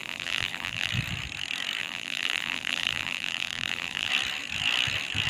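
Spinning fishing reel being cranked, a steady grainy whirring, as line is wound in on a fish.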